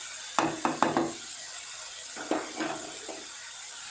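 Light knocks and scrapes of a bowl and a wooden spatula against a kadai of frying grated cabbage and carrot, in two short clusters (one about half a second in, one about two and a half seconds in), over a steady hiss.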